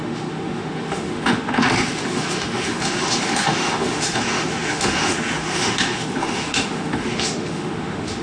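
Kitchen handling noises on a tabletop: scattered clicks and knocks as a small hand juicer and wheatgrass are handled, with a louder double clatter about one and a half seconds in. Light rustling follows, and there are a couple of sharp clicks near the end, over a steady low hum.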